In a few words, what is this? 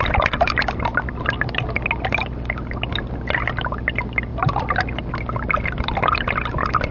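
water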